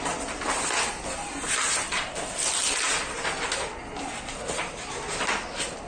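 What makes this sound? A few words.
book pages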